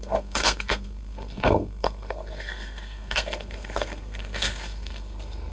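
Clear plastic wrapping being torn and crinkled off a new ink pad, in irregular sharp crackles and rustles.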